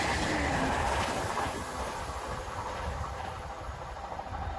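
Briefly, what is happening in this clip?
TGV inOui high-speed train passing through a station without stopping.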